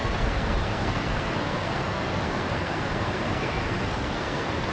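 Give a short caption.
Steady rushing of water running over rocks in a shallow stream.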